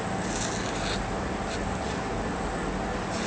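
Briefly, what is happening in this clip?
Felt-tip marker scratching across textured paper in several short strokes over a steady low background noise.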